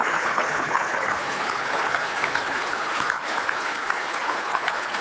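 A large arena crowd applauding steadily, with sharp separate claps from someone close by standing out over the mass of clapping.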